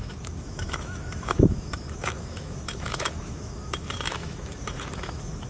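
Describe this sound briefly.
Steady chirring of crickets or other insects, with scattered light clicks and taps as a steel spoon moves noodle blocks in a pan of boiling water.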